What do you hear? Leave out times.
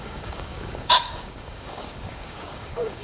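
Short, nasal animal calls.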